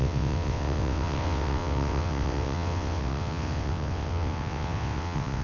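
Rear autorack freight cars rolling across a railroad bridge: a steady low rumble of steel wheels on the rails, with a faint thin whine running under it.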